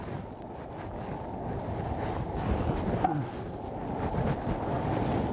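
Wind buffeting the microphone: a rough, rumbling noise that grows slowly louder, with faint rustles of clothing as the climber works at the rock.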